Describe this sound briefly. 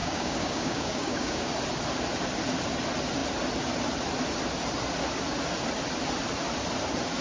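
A rocky mountain stream rushing steadily over and between boulders.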